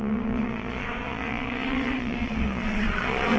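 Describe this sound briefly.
Peugeot 306 rally car's engine driven hard.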